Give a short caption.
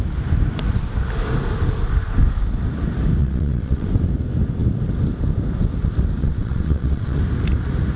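Loud, steady wind noise buffeting the microphone at downhill speed, over the rolling of longboard wheels on asphalt.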